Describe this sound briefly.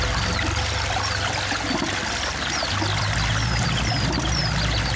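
Water pouring and trickling around a Glockemann water-powered piston pump sitting in a ditch fed by a culvert.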